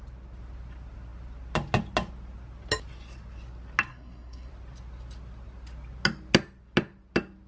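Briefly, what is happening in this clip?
A spatula stirring brown rice and konjac rice in water in a stainless steel rice-cooker inner pot, with a series of sharp knocks as it strikes the pot.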